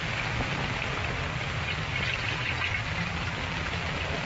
Noord West Buitensingel, Den Haag - hydrophone rec of a rain shower
Mic/Recorder: Aquarian H2A / Fostex FR-2LE
The Hague, The Netherlands, 17 May 2009